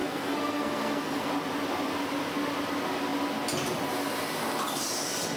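CNC lathe running, a steady mechanical hum and whine with several held tones. About three seconds in, a hiss comes in for under two seconds.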